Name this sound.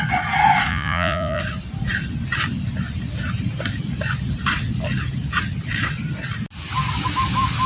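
stirring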